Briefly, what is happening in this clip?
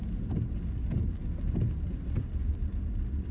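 Low, steady rumble of a car's engine and tyres heard from inside the cabin as it drives slowly, with a few faint knocks.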